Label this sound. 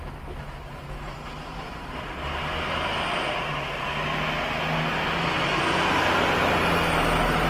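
fire truck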